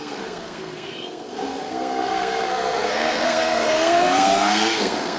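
Toyan FS-L200 twin-cylinder four-stroke nitro engine in an RC truck, running under throttle as the truck drives. The note rises in pitch and grows louder, then eases off about five seconds in. The engine is on its first run, still being run in.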